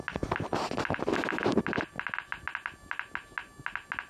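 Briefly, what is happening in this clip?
Wallac RD-5 Geiger-Müller counter clicking.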